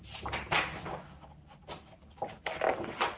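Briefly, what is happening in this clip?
A picture book being opened and its pages turned: a few faint, short rustles and soft knocks of paper and cover being handled.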